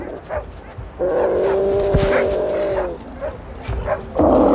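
Stray dogs barking sharply at South American sea lions, which answer with a long, steady call lasting about two seconds and another loud, shorter call near the end.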